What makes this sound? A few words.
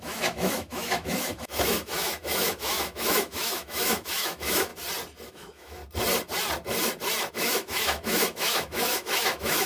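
hand saw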